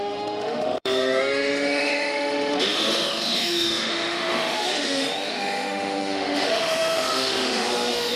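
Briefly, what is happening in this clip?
Modified two-stroke Vespa scooter engines racing, often several at once, running hard with their pitch repeatedly rising and falling as the riders accelerate and ease off. The sound changes abruptly a few times as one shot cuts to the next.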